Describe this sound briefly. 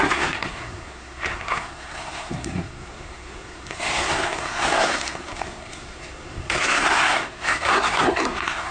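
Rusty metal dustpan scraping along a concrete floor as it scoops flakes scraped off an old ceiling, and the flakes tipped rustling into a plastic rubbish bag, in three spells of scraping and rustling with quieter gaps between.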